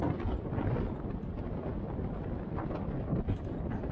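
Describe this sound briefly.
A military-style Jeep driving along a forest road: the engine running steadily under way, with constant irregular rattling and knocking from the open body over the rough surface.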